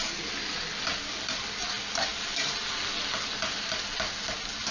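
A spatula stirring ground beef and diced potatoes frying in a skillet: a steady sizzle with irregular scrapes and knocks of the spatula on the pan, about two a second.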